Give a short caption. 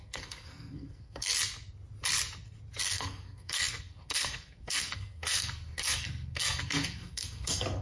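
Hand ratchet worked back and forth to undo a fastener on a small engine.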